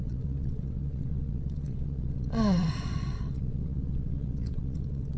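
A woman sighs once, a breathy exhale falling in pitch, about two seconds in, over a steady low hum inside the car.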